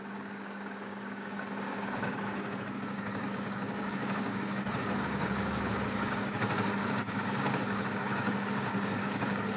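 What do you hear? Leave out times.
Workshop machine running with a steady high-pitched squeal over a low hum.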